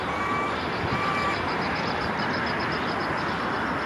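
Two short beeps of a vehicle's reversing alarm within the first second and a half, over a steady background rumble, with a faint rapid high ticking throughout.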